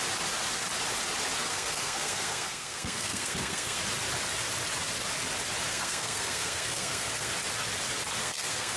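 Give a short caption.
Steady rain falling in a thunderstorm, an even hiss with a few sharp ticks scattered through it.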